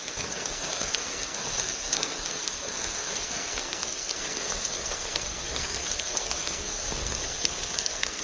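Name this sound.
rain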